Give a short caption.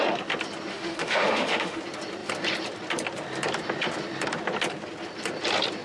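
Freight train of tank cars rolling past, heard from inside a car. There are many irregular sharp clicks over a steady low hum.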